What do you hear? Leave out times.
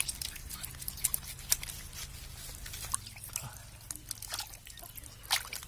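Water sloshing and dripping in a metal pot as hands rub and wash pieces of cow leg, louder in three bouts.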